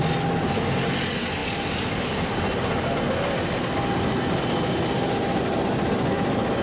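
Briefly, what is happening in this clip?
Diesel locomotive and passenger coaches passing close by, with the engine and the wheels on the rails running loud and steady.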